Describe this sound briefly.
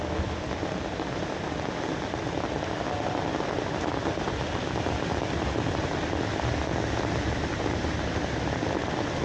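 Steady rain falling on a surface, a dense even patter of drops.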